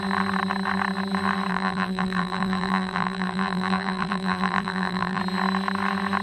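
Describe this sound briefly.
DJI Flamewheel F550 hexacopter's brushless motors and propellers running steadily in flight, heard from a camera on the frame: a steady hum with a thin high whine over a rush of prop wash and wind.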